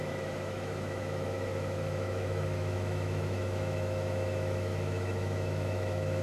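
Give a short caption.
Grizzly G0555 14-inch woodworking bandsaw, with its 1-horsepower motor, just switched on and running smoothly: a steady motor and wheel hum with a slow, even pulse in it.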